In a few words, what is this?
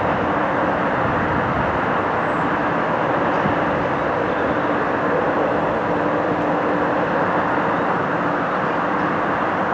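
freight train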